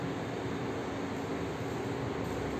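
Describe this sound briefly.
Steady background noise with no speech: an even hiss and low hum of classroom room tone.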